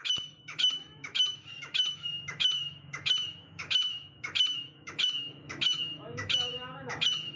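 Female grey francolin calling: a sharp, high note repeated evenly about one and a half times a second, a dozen calls in all.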